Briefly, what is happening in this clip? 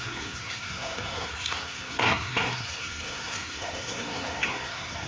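Chopped onions frying gently in oil in an aluminium kadai.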